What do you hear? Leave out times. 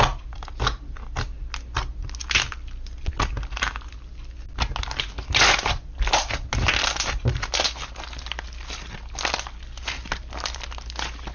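Thick cream-coloured slime studded with round white beads being pressed, squished and stretched by hand, giving rapid, irregular sticky clicks and crackles.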